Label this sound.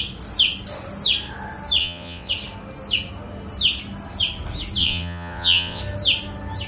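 bird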